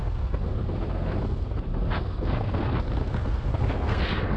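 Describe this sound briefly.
Heavy wind buffeting the microphone of a moving motorcycle, a BMW R 1250 GS, with its boxer-twin engine running underneath; the rush swells briefly a few times.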